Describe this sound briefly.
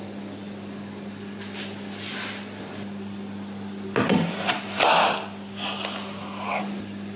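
Chef's knife cutting a green apple on a bamboo cutting board.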